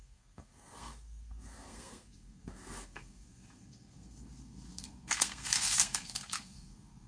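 A dry paintbrush swept across pastel paper to clear loose soft-pastel dust: a short burst of scratchy brushing about five and a half seconds in, the loudest sound. Before it, quieter rubbing and rustling of hand and paper on the drawing.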